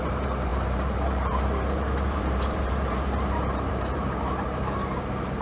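Small crawler bulldozer's diesel engine running steadily as it pushes a load of gravel, with a few faint clicks over the hum.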